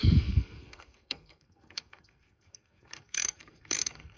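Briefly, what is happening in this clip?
Socket ratchet on an extension backing out a thermostat-housing bolt.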